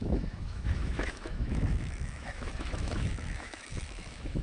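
Mountain bike rolling down a dry, rocky dirt singletrack: a steady rumble of tyres on the dirt with knocks and rattles as the bike hits bumps.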